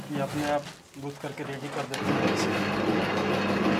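Electric dough mixer for noodle dough switched on about two seconds in, its motor then running with a steady hum as it starts kneading maida flour and water.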